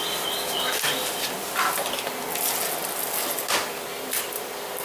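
A spoon scooping and spreading minced meat filling onto a flour tortilla on a plastic cutting board gives a few brief light taps and clicks, four in all, the sharpest a little past halfway, over a faint steady hum.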